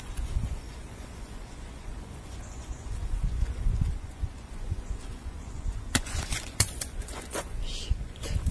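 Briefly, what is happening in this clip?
Footsteps across grass and fallen leaves.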